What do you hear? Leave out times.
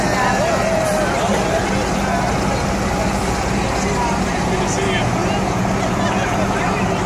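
Charter coach's diesel engine running steadily with a low hum, under a crowd chattering and cheering.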